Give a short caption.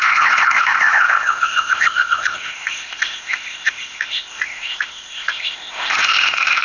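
Crakes (tikusan, a red-eyed crake), male and female, calling in a lure-call recording: spaced sharp single notes build into long, loud, falling rattling trills.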